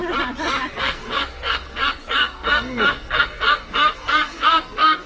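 Silvery-cheeked hornbill calling: an even series of short nasal, quacking calls, about three a second, that keeps going without a break.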